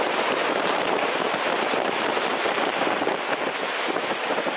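Hurricane-force storm wind buffeting the camera microphone: a loud, gusting, crackling rush that starts suddenly.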